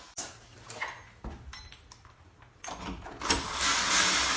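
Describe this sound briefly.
Corded Black & Decker drill/driver driving a screw: a short run of clicks and knocks as the drill and bit are handled.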